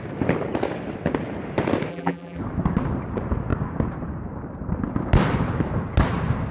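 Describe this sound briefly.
Svea Fireworks Ragnarök, an 86-shot consumer fireworks cake with 18–45 mm tubes, firing a rapid run of shots, with tubes launching and shells bursting overhead in a dense stream. In the later part the shots come as more distinct, separate bangs.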